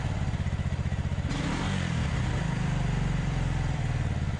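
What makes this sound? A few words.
ATV engine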